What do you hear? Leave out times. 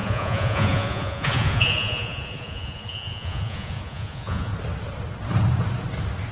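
Basketball bouncing on a gym floor during play.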